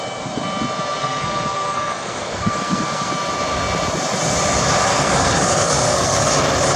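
An EH500 electric locomotive hauling a container freight train approaches and passes close by, its running noise growing much louder from about four to five seconds in as the locomotive and wagons go past. Over the top, a railway warning alarm rings with steady tones, warning of the train.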